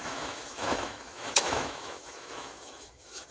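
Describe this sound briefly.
Powder poured from a plastic tub into a plastic bin, falling in soft rushing swells.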